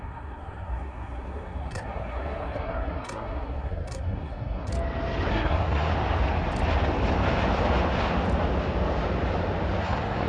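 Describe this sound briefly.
Jet engine noise from an Airbus A380-800 with four Rolls-Royce Trent 900 turbofans as it lands: a rumbling rush that grows steadily louder as the airliner comes in and touches down.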